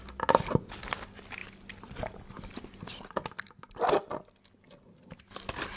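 Close-miked crinkling and handling of a cardboard fried-chicken box, with scattered crisp crackles and crunchy bites; a louder burst comes about three and a half seconds in.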